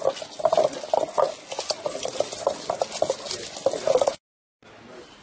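Stone pestle pounding small onions (shallots) in a granite mortar: a run of dull, moist knocks about three a second that stops about four seconds in.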